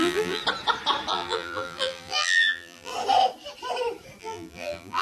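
People laughing in short, rhythmic bursts.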